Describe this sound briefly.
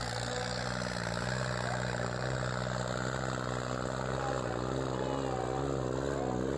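Tractor engine running hard under load.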